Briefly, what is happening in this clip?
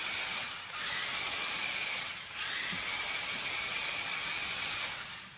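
Electric drive motors and gears of a toy four-wheel-drive remote-control rock crawler whining steadily.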